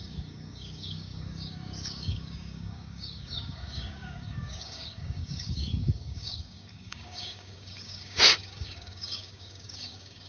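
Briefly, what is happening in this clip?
Outdoor ambience of small birds chirping in short high calls throughout.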